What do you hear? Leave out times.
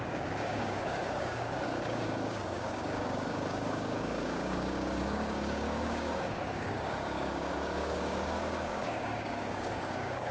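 Yamaha Serow 250's air-cooled single-cylinder four-stroke engine running as the trail bike rides along a dirt forest road, its pitch rising and falling with the throttle, under steady wind rush on the helmet-mounted microphone.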